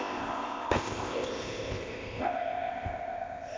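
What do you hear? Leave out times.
Badminton rally.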